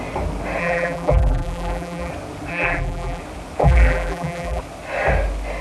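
A woman breathing hard while working out, with about four forceful exhales a second or more apart. Two dull thumps about a second and four seconds in are the loudest sounds.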